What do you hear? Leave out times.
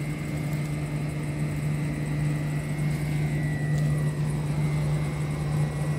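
A steady low machine hum, like an engine or motor running at a constant speed.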